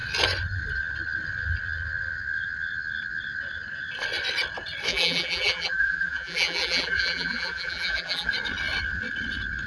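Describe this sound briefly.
MN99S RC crawler scraping and grinding over rough wooden timbers in several short spells.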